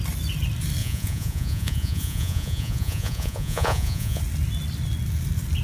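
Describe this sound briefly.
A cleaver chopping red chili on a wooden board, giving a few sharp knocks, over a steady low rumble, with faint short bird chirps.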